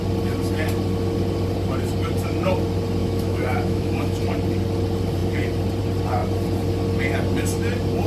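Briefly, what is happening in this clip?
A city transit bus's engine idling, a steady low hum heard from inside the passenger cabin, with faint talking over it.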